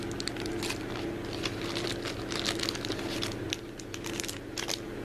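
Thin clear plastic packaging bag crinkling in the hand, a run of irregular crackles.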